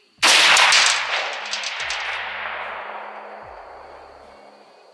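A single rifle shot from a scoped AR-style rifle: a sharp crack about half a second in, followed by a long rolling echo that fades away over about four seconds.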